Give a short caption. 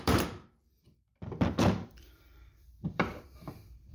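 Hammer striking a brass punch to drive a part out of an AR-15 folding stock adapter held in a bench block.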